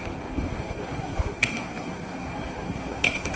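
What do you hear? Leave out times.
Tableware clinking during a meal: spoons knocking against a glass serving bowl and plates in about a dozen irregular, sharp clinks. A low steady rumble runs underneath.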